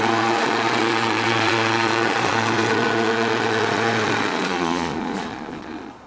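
Qualcast electric hover mower's motor running steadily, then switched off about four seconds in, its whine falling in pitch as the motor and blade spin down.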